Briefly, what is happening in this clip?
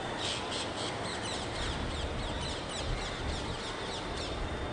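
Birds chirping in rapid runs of short, high-pitched notes over a faint, steady low hum of distant city traffic.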